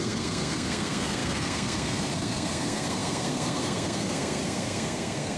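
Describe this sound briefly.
Sea surf breaking and washing up a sandy beach in the wind: a steady rushing hiss.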